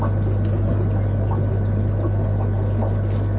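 Steady low hum of running aquarium equipment, with faint trickling water and a few light ticks.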